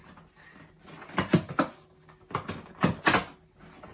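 A cardboard box being worked open by hand: a handful of short scrapes and taps of cardboard, a few about one and a half seconds in and more near the end.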